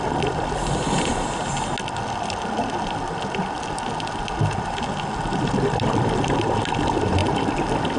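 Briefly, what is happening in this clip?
Underwater sound picked up through a camera's waterproof housing: a steady, muffled rush of water noise, with a few sharp clicks and three brief high hisses.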